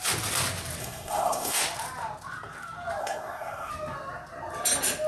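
Plastic wrapper crinkling as it is cut and torn off a microwave popcorn pack, with one sharp click about one and a half seconds in.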